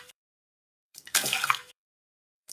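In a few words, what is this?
splash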